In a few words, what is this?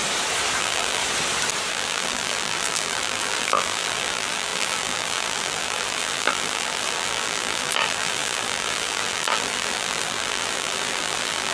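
knife chopping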